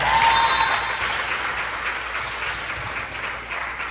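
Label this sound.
crowd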